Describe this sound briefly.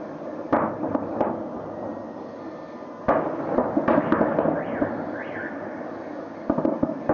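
Aerial firework shells bursting in quick succession: repeated bangs and crackling.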